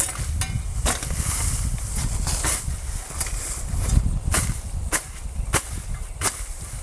Sound of hoe cleaning weeds, São Sebastião da Grama - SP, Brasil - Sound of hoe cleaning weeds
Paisagem Sonora:
This soundscape archive is supported by Projeto Café Gato-Mourisco – an eco-activism project host by Associação Embaúba and sponsors by our coffee brand that’s goals offer free biodiversity audiovisual content.
Recorded with a Canon DlSR 5d mark II
We apreciare a lot your visit here. Have fun! Regards
Região Sudeste, Brasil, 17 February 2022, 14:30